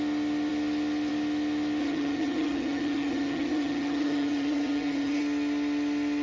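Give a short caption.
A circular sawmill's large inserted-tooth head saw and its belt drive running at speed with a steady hum.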